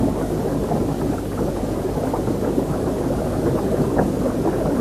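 Water bubbling and gurgling under thawing ice, a low, dense crackle with small ticks scattered through it.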